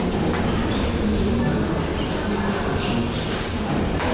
Tarnowo Podgorne, church - church ambience before wedding ceremony
guests entering the church, taking seats, talking, parents hushing up kids. the ceremony is about to begin.
Gmina Tarnowo Podgórne, Poland, 1 September 2012